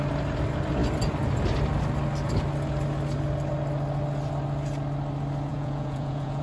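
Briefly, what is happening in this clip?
1986 Volvo garbage truck's diesel engine idling steadily.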